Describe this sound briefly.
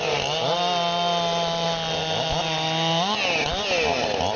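Two-man chainsaw running loud through a cut in a timber beam, its engine pitch swinging up and down, with longer spells held at a lower, steadier pitch.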